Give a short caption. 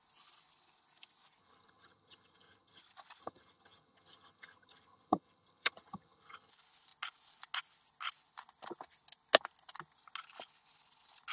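Trowel and gloved hands working wet lime render onto a wall: a quick, irregular run of short scrapes and rubs.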